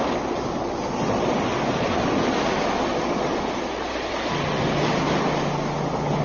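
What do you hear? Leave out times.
Ocean surf.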